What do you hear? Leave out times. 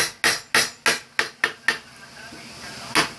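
A wooden mallet tapping a woodcarving gouge into a carved wooden panel.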